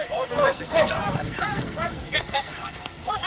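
Several men's voices shouting short calls across a football pitch during play, overlapping and heard from a distance, too indistinct to make out as words.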